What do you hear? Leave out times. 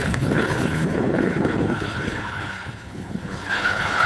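Mini Cooper S being driven hard.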